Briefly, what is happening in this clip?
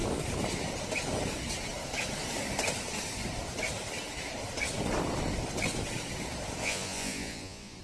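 A three-unit set of Newag Impuls 31WE electric multiple units passes at speed without stopping.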